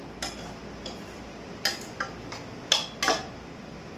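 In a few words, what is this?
spoon and pan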